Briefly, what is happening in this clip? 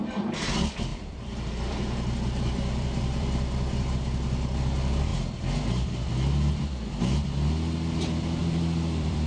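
1946 Dodge truck's flathead six-cylinder engine running and being revved as the truck is driven out.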